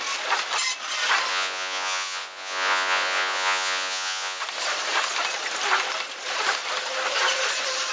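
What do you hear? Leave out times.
Loaded grain hopper cars of a freight train rolling past close by. Their steel wheels on the rails make a continuous loud rushing noise, with many sharp metallic clicks and clinks all the way through.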